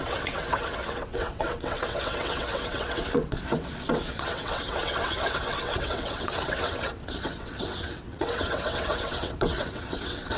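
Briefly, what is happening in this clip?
Silicone spatula stirring strawberry puree and granulated sugar around a stainless steel mixing bowl: a continuous scraping and rubbing against the metal, broken by several short pauses.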